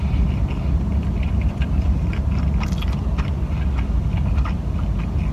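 Close-up mouth sounds of chewing a bite of bacon and egg sandwich with lips closed: faint, irregular wet clicks, a few bunched together about two and a half seconds in, over a low steady hum.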